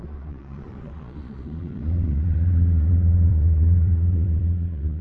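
RAF Chinook tandem-rotor helicopter approaching to land, its rotors giving a heavy, rapid low thudding that grows much louder about two seconds in.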